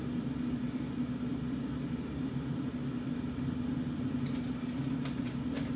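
Steady low hum of a running fan or appliance motor. Over it come a few short crinkles and clicks in the last couple of seconds as a parcel and its paperwork are handled.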